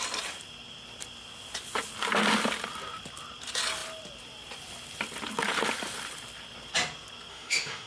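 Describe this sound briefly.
Wood chips being scooped and dropped into a plastic bucket.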